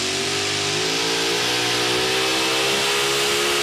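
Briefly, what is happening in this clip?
Supercharged pulling-truck engine at full throttle dragging a pulling sled.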